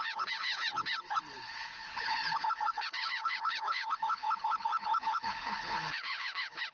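A large flock of snow geese calling overhead: a dense chorus of many overlapping honks, with a brief lull about five and a half seconds in.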